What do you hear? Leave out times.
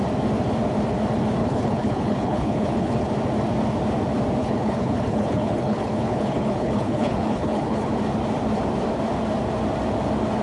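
Diesel locomotive engine running steadily: a constant drone made of a low hum with a fainter, higher steady tone above it.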